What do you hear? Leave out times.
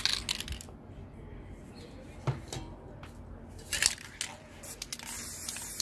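Aerosol spray paint cans hissing in a series of short bursts.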